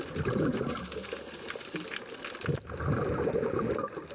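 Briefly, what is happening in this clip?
Scuba diver breathing through a regulator, heard underwater.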